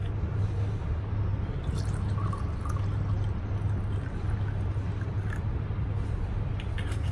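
Red wine being poured from a bottle into a wine glass, with a few small clicks, over a steady low hum.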